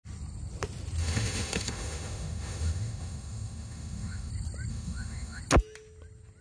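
Two sharp cracks from a PCP air rifle about a second apart, the second louder, as a punai (green pigeon) is shot. Before them, a few faint short bird chirps.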